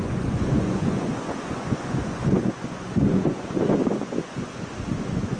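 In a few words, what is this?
wind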